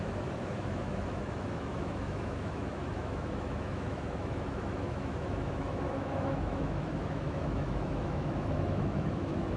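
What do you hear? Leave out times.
Industrial coconut shred dryer running: a steady, dense machine noise with a low hum underneath.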